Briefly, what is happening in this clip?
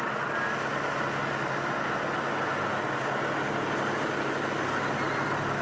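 Helicopter flying low overhead, its rotor and engine making a steady, even sound.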